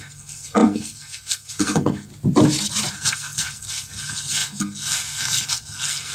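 Bench polishing motor running with a steady low hum while a watch part is pressed against its spinning cloth buffing wheel. The part gives irregular rubbing and scraping, with a sharp knock about half a second in, and the rubbing turns into a steady hiss in the second half.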